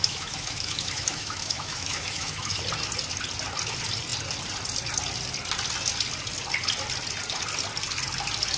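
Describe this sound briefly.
Water from a tilted clay pot trickling and splashing down over stacked stones into a small basin of a homemade garden fountain. It makes a steady, even splashing sound, dotted with many small drips.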